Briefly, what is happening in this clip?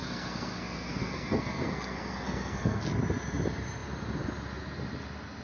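MAZ 103 city bus running, heard from on board.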